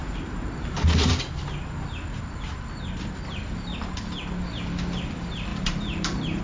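Motorcycle engine running at idle, a steady low hum that grows stronger near the end, on a bike brought in because its engine is noisy. A loud knock comes about a second in, and a quick run of short high chirps, about three a second, sounds through the middle.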